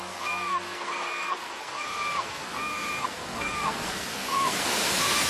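Seagulls calling in a steady series, one short call about every two thirds of a second, over the wash of sea waves; the calls stop near the end as the surf grows louder.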